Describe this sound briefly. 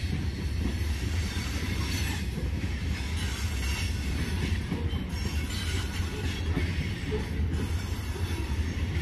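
Covered hopper cars of a freight grain train rolling past: a steady, continuous rumble of steel wheels on rail, with wheel squeal.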